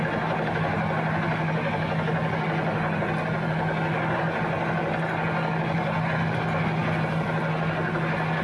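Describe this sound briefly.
Steady drone of an aircraft engine heard from inside the cabin, with a constant low hum.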